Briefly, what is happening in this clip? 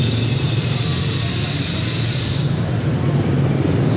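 Motorbike traffic passing along a city street, a steady low drone of small engines.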